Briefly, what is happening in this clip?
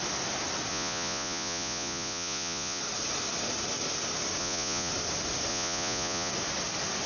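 Ocean surf washing in.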